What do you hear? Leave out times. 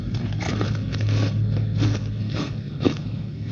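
Close-up crunching of white, snow-like ice chunks being bitten and chewed: a quick, uneven series of crisp crunches, over a steady low hum.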